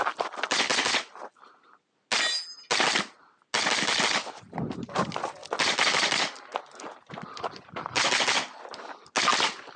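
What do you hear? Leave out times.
Pistol-calibre carbine fired in quick strings of shots during a timed stage run.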